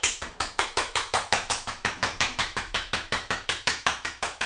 Sound effects > Human sounds and actions
Applause walking around room 4
Applaud, Applause, AV2, clapping, Rode, solo, XY